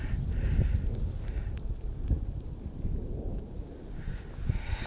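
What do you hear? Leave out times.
Wind buffeting the phone's microphone at an exposed, snow-covered summit: an uneven low rumble, with a few faint clicks.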